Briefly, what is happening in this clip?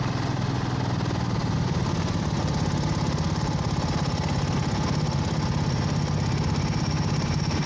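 Kart engine running steadily at low, nearly constant revs.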